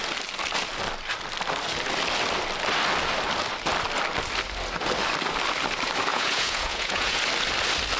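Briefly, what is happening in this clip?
Palm fronds rustling and crackling as they are handled and tied onto a bamboo roof frame, over a steady hiss like rain.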